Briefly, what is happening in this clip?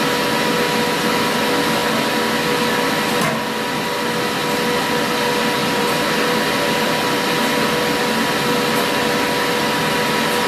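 A forge running steadily, a rushing noise with a steady hum in it, while the blade heats.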